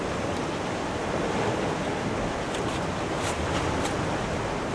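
Steady wash of ocean surf on a rocky volcanic shore, with a few faint clicks about two and a half to three and a half seconds in.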